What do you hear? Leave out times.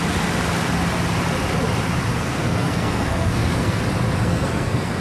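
Boat engine running with a steady low hum, under the rush of water along the hull and wind buffeting the microphone.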